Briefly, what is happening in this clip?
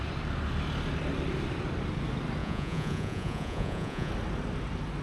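Steady street and traffic noise, an even rushing hum with no single event standing out.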